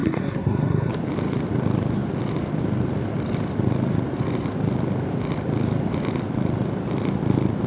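Ginger domestic cat purring steadily, right up against the microphone.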